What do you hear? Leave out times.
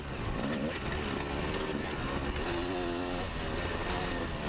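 Honda 250 motocross bike's engine, ridden hard, revving up and falling back again and again through the corners and straights.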